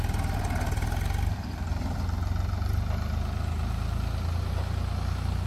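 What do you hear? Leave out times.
Diesel engines of a JCB 3DX backhoe loader and tractors running, the engine sound swelling and easing as they work.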